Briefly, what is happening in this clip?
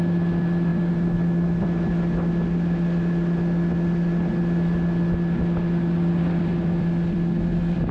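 Outboard motor on a small aluminium fishing boat running steadily at cruising speed, a constant hum over the rush of water and wind.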